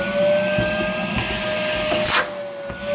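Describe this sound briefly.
Bosch Powermax 1700 W canister vacuum cleaner running with a steady whine.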